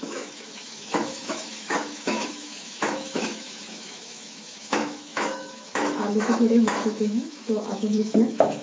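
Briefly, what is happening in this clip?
Metal spoon stirring and scraping vegetables in a steel pan on a gas stove, with many sharp clinks of spoon against metal, over the sizzle of frying.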